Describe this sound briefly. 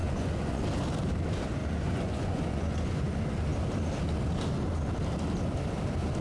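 Steady low drone of a moving road vehicle, heard from inside: engine and road noise running without change.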